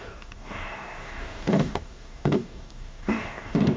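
Four short, dull knocks, with faint handling noise between them, as a bullhead is held in the hand and unhooked.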